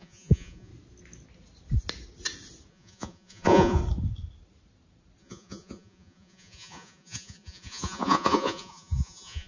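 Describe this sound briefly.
Small plastic containers and lids being handled and pried open: a few sharp plastic snaps.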